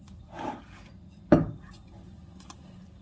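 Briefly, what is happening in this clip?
Kitchen handling sounds: scattered light clicks and soft knocks over a low hum.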